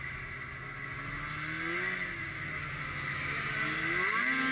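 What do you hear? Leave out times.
Snowmobiles running at speed.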